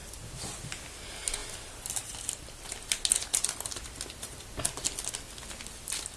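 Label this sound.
plastic bag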